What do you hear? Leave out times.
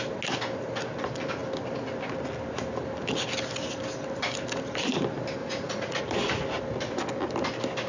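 Handling of paper and cardboard: scattered rustles and sharp clicks as adhesive foam squares are peeled from their backing papers and pressed onto a cardboard base, over a faint steady hum.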